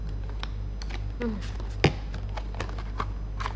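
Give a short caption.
Thin plastic of a disposable lunch box and its clear lid clicking and crackling as it is handled and flexed.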